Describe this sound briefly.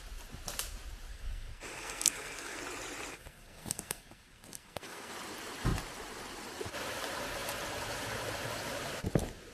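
Running water of a small forest stream, heard in several short takes.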